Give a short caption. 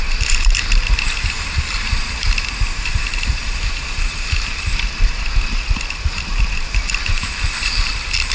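Wind buffeting the microphone of a handlebar-mounted camera while a Brompton folding bicycle is ridden, with faint clicks and rattles from the bike.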